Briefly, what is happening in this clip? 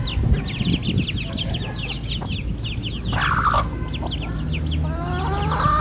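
Chickens and roosters clucking while they peck at feed on the ground.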